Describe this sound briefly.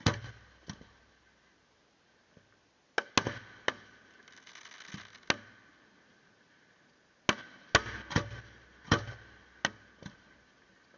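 Fireworks display.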